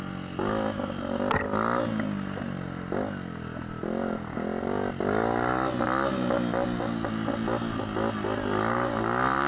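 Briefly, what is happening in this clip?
Dirt bike engine running and revving up and down repeatedly as it is ridden along a rough trail.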